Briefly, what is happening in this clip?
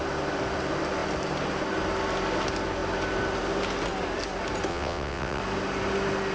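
Diesel engine of a Tigercat 234B knuckleboom log loader running steadily as it works its boom and grapple, with a skidder's engine close behind. A few light clicks and knocks sound over the engine drone.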